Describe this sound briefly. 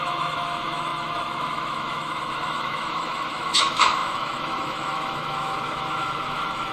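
ESU LokSound decoder in a gauge 1 model E 71 electric locomotive playing its running sound through the model's speaker: a steady electric hum as the locomotive runs.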